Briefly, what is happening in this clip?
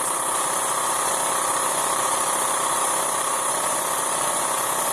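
Air compressor running steadily, with the air hiss of a gravity-feed spray gun laying on epoxy primer.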